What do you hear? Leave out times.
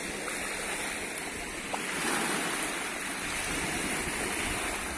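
Small waves lapping and washing over a muddy, stony reservoir shoreline.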